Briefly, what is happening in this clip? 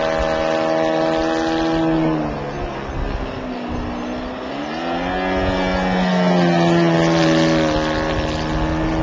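Engine of a SeaGull Decathlon radio-controlled model airplane opening up for takeoff and running hard in flight.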